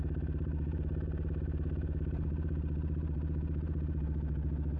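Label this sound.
ATV engine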